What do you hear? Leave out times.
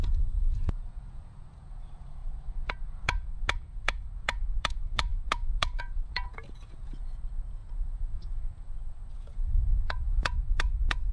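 Wooden-frame bucksaw cutting through green branches in fast, even push-pull strokes, in two long runs with a short pause between.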